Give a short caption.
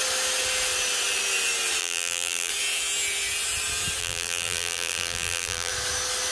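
A small electric power tool runs steadily with a rasping, grinding noise.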